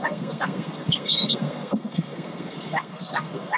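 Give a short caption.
Newly hatched mallard ducklings peeping from under the hen: short high chirps and runs of three to five quick falling calls, repeated several times over a low rustle.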